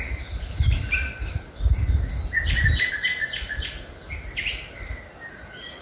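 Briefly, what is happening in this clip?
Songbirds singing in a broadleaf forest in May.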